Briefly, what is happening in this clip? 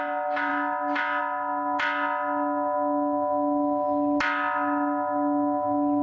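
Hanging Japanese temple bell struck with a wooden mallet, ringing with a steady low hum. It opens with a quick run of strokes that grow softer.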